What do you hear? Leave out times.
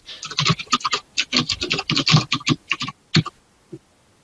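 Typing on a computer keyboard in quick runs of keystrokes.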